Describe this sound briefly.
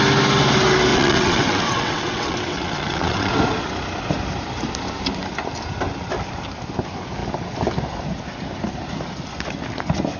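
Toyota Land Cruiser running at low speed down a loose gravel slope.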